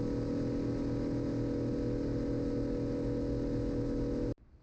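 Outboard motor running at a steady pitch as the boat speeds along, loud and even with no rise or fall. It cuts off suddenly about four and a half seconds in.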